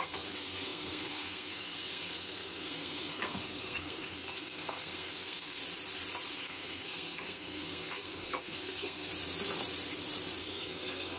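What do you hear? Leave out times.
Shallots, garlic, chilies and tomato sizzling in hot oil in a wok, stirred with a metal spatula. The steady frying hiss carries a few sharp clicks of the spatula against the wok.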